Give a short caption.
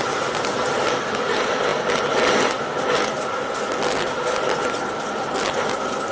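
Slick 540's six-cylinder Lycoming engine and propeller running steadily during a taxi run, heard from inside the cockpit, with scattered clicks and rattles over it.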